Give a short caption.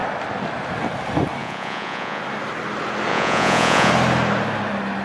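A car driving past close by.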